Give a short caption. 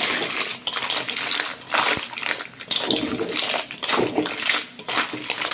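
Slotted metal spatula scraping and clattering around a metal wok as clams in their shells are stir-fried in a thick sauce, the shells rattling against the pan and each other.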